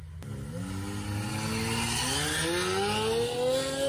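Lamborghini Aventador SVJ's V12 accelerating hard from a standstill. The revs climb steeply, drop once at an upshift about two seconds in, then climb again as the car pulls away.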